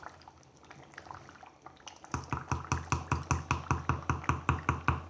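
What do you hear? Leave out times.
Wooden spoon stirring thick, simmering pepper sauce in a metal pot.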